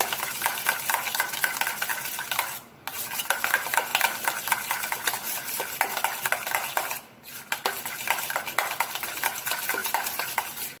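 A spoon beating malai (milk cream) fast and without stopping in a stainless steel bowl: a quick, continuous rattle of metal scraping and clicking against the bowl's sides, churning the cream into butter. It breaks off briefly twice and goes quieter about a second before the end.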